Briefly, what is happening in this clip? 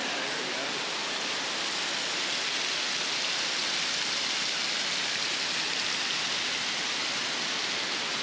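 Heavy tropical downpour, rain pouring down steadily as an even, dense hiss with no letup.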